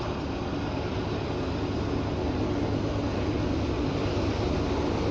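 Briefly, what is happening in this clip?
Diesel freight locomotives approaching, a low rumble growing steadily louder.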